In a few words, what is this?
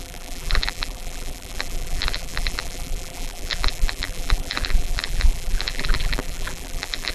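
clicks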